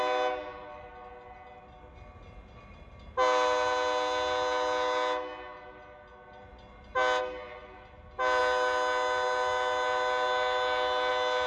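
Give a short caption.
Diesel locomotive air horn on an EMD SD40 sounding four chord blasts as the train approaches a grade crossing: a fairly short first blast, a long one, a quick short one, and a final blast held longest, the long-long-short-long crossing signal.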